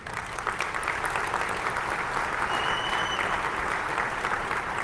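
Audience applauding: a dense patter of many hands clapping that starts just after the opening, holds steady, and fades toward the end.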